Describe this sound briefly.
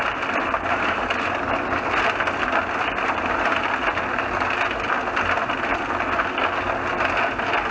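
Homemade cement mixer built from a 55-gallon steel drum, running steadily: its motor and drive turn the drum with a continuous rattling clatter.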